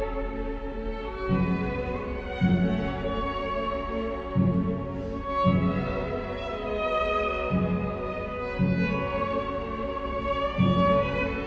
Palazzo del Governo, Rijeka, string quartet
String quartet Dominant from Moscow
Rijeka, Croatia, 5 March 2010